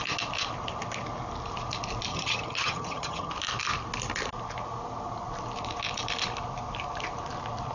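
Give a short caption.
A cat eating from a plate.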